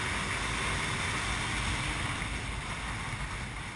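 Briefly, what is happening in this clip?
Sport motorcycle engine running at track speed from an onboard camera, its pitch rising and falling with the throttle, under heavy wind rush on the microphone.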